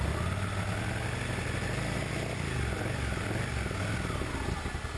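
Motorcycle V-twin engine idling steadily with a low rumble.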